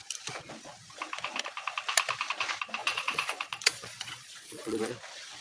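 Light metallic clicks and scrapes of a cylinder barrel being worked by hand down over the piston and its rings on a small air-cooled engine, with a run of quick faint ticks in the middle.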